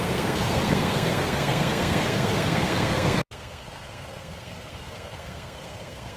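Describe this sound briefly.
Mountain stream running and splashing over rocks after a rain shower, a steady rush of water. It breaks off abruptly a few times.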